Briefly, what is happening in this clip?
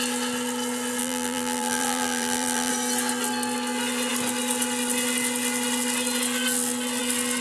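Autoharp strings set going by servo motors and chopsticks. One steady held tone sounds under a dense, rapid, motor-like rattle.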